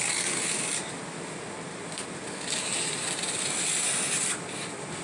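Packing tape on a cardboard shipping box being slit and pulled open along its seams: scraping, hissing strokes across the cardboard, with a couple of sharp clicks.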